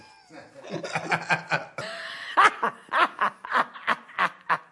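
Hearty laughter, a quick run of repeated ha-ha pulses, about three or four a second.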